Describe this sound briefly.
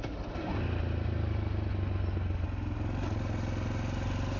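Motorcycle engine running under way, heard from the rider's onboard camera with wind rushing over it; the engine pitch rises and drops a few times as the rider changes speed.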